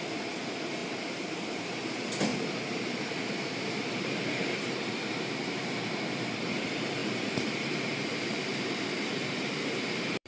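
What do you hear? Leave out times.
Automatic car wash brushes scrubbing over the car and water spraying, heard from inside the car: a steady, dense wash noise.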